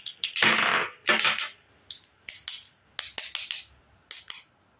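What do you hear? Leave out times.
Plastic toy kitchen pieces (play dishes, utensils, play food and a small lidded tub) clicking and clattering as they are handled and set down on a tabletop, in irregular bursts with short pauses between.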